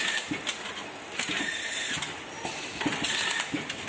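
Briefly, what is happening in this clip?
An automatic 20 L bucket filling and capping line running, with steady machine noise.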